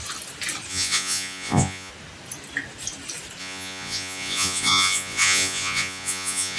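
Soft wet squishing of sardines being rubbed by a gloved hand in chermoula marinade in a glass bowl. Light ticks and taps throughout, a dull thump about one and a half seconds in, and two sharper clicks against the glass a little past halfway.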